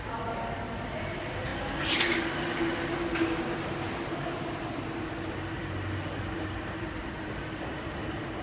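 New York City subway train heard echoing through the pedestrian tunnel: a steady high-pitched wheel squeal over a rumble, with a louder screech sliding down in pitch about one and a half seconds in.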